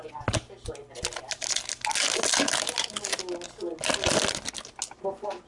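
Stack of trading cards being flipped and shuffled by hand: quick card clicks and rustling, with two louder stretches of crinkling about two and four seconds in.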